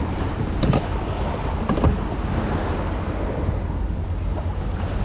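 Steady wind and water around an inflatable boat, with two short sharp knocks about a second apart near the start from the man handling the Hangkai 15 hp outboard, which is not yet running.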